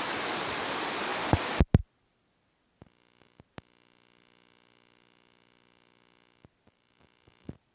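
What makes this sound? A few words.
floodwater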